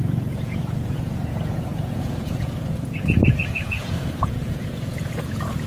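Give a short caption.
Shallow muddy water sloshing and swirling as someone wades and crouches in it.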